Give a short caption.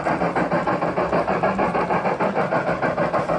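Onboard sound system of a KM1 gauge 1 model of the class 50.40 Franco-Crosti steam locomotive, playing rapid exhaust chuffs as the model runs.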